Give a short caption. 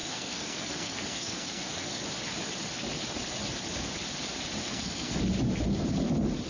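Thunderstorm: heavy rain falling steadily.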